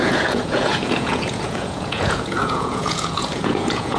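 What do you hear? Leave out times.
Close-up eating sounds from a bone-in chicken wing: biting, pulling the meat off the bone with the teeth, and wet chewing and lip-smacking, heard as a string of small clicks and smacks.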